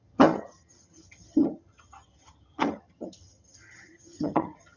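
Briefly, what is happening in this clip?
Wooden rolling pin rolling out rounds of poori dough on an oiled stainless-steel rolling board.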